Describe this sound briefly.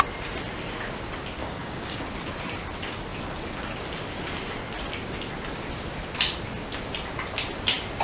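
Puppies eating dry kibble from a metal bowl: scattered crunching and clicks of kibble against the bowl.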